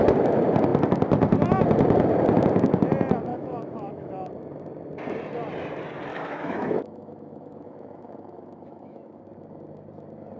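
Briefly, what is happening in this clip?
A steady low drone, from a distant helicopter, slowly fades.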